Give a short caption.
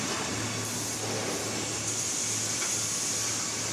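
Steady machinery noise of a rebar rolling mill's cooling bed and bar conveyors.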